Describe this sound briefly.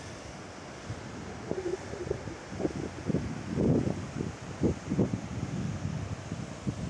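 Wind buffeting a phone microphone over a steady hiss.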